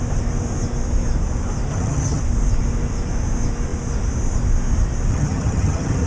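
Steady outdoor ambience: a low rumble with a high, shimmering hum of evening insects above it. It drops out suddenly for a moment near the end and comes back a little quieter.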